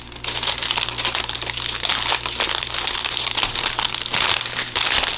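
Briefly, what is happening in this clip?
Clear plastic bread bags crinkling and rustling as bagels are slipped into them and the bags handled with gloved hands, in bursts with short lulls. A faint steady low hum runs underneath.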